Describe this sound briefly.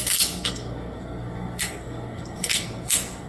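Snow crab leg shells cracking and snapping as they are broken apart by hand.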